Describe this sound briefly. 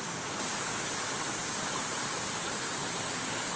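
A steady, unbroken rushing hiss with no distinct events.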